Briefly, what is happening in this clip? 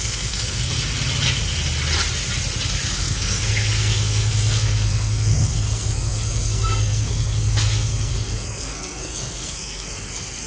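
Jet of water from a handheld high-pressure nozzle on a garden hose, spraying steadily and splashing on concrete and a wall.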